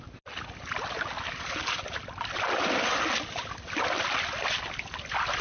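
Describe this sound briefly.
Pond water splashing and sloshing as a cast net is hauled in by hand through the shallows, in several surges.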